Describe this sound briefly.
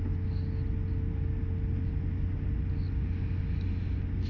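Cabin noise of a GWR Class 800 train on the move: a steady low rumble, with a faint whine that rises slowly in pitch as the train gathers speed.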